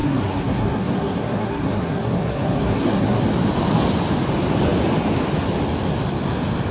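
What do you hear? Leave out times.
Sea waves breaking on the shore.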